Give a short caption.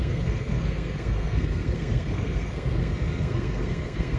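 4x4 vehicle's engine idling, heard from inside the cabin as a steady low rumble.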